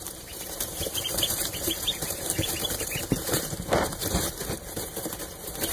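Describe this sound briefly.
Indian Runner ducklings peeping and shuffling about in straw bedding, a steady mix of small rustles and crackles with short high peeps.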